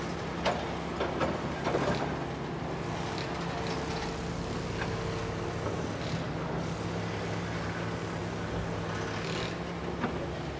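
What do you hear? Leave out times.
Kobelco SK350 hydraulic excavator's diesel engine running steadily while it digs sand, with a pitched hum that comes and goes. Scattered sharp knocks.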